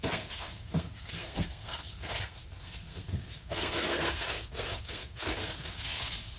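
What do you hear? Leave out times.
Plastic shopping bags rustling and crinkling in irregular bursts while goods and clothes are handled and packed into cardboard boxes, with a few soft knocks.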